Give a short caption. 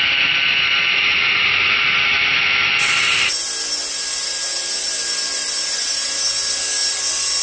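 Kyosho EP Caliber M24 electric RC helicopter hovering: a steady, high-pitched whine from its electric motor and gears, with the whoosh of the rotor blades.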